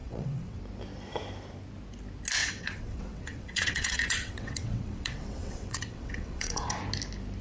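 Light plastic clicks and taps from toy packaging and toys being handled: one sharp click about two seconds in, a quick run of clicks about a second later, then scattered fainter taps.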